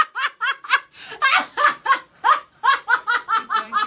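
Hearty laughter, a fast run of short 'ha' pulses, about five a second.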